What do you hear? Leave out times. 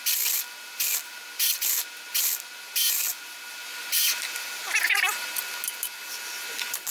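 Electric arc welder crackling and hissing in many short bursts.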